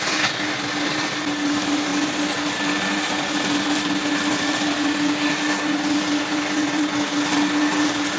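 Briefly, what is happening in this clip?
Steady motor noise from a woodworking power tool with an industrial vacuum extracting the shavings, carrying a constant low hum and a faint high whine.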